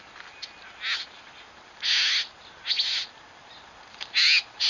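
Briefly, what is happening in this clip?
Bowerbirds calling.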